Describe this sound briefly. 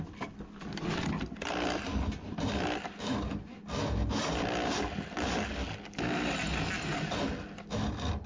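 Handling noise from a drill-driven drum drain auger being set up in a bucket under a kitchen sink.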